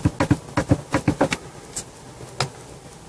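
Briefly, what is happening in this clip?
Repeated clicks of the instrument cluster's push button on a 2005 Mercedes-Benz CLK500, pressed over and over in quick irregular runs to page through the dashboard display.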